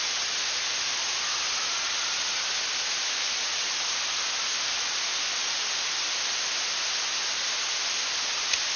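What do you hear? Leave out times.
Radio static: a steady hiss broken by scattered sharp crackles, about nine of them.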